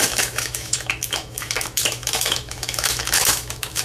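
Foil wrapper of a hockey trading-card pack crinkling as it is torn and peeled open, in irregular crackles with a louder rustle about three and a half seconds in.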